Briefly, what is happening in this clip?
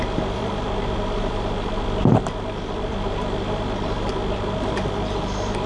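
Steady low machine-like hum in the room.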